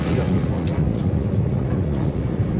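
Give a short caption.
Steady low rumble of a moving intercity bus heard from inside the cabin: engine drone and road noise with a few faint rattles.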